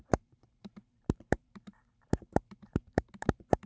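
Typing on a computer keyboard: a run of quick, irregular keystrokes that come more thickly in the second half.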